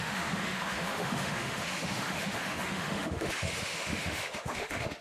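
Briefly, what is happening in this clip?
A string of firecrackers going off.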